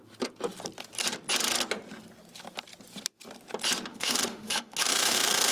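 Ratchet socket wrench working a stubborn engine mount bolt: scattered single clicks and metal knocks, then a fast continuous run of ratchet clicking from about four and a half seconds in.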